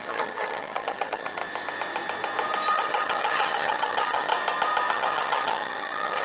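Rapid, rhythmic metal clicking of a cocktail shaker tin and strainer while double-straining a thick egg-white cocktail, about five clicks a second, growing louder and stopping about five and a half seconds in.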